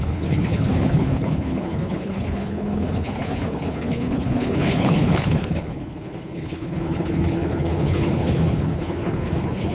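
Interior noise of a city bus under way: a steady engine drone whose pitch shifts as the bus speeds up and slows, mixed with road and cabin rumble. A louder rush of noise comes about four and a half to five and a half seconds in.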